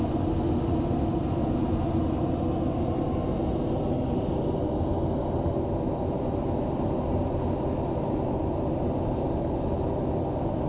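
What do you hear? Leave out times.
Steady, unchanging drone of the NASA ER-2's single General Electric F118 turbofan engine and the air rushing past, heard from inside the cockpit in high-altitude cruise.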